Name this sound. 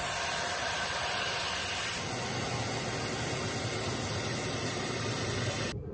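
tap water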